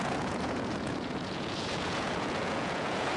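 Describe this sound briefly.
Loud, steady rush of wind and road noise from a car travelling at freeway speed, the wind buffeting the camera microphone.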